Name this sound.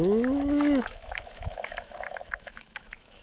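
human voice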